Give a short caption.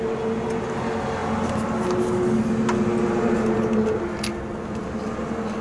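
A steady mechanical hum that wavers slightly in pitch.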